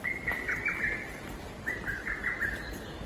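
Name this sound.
bush warbler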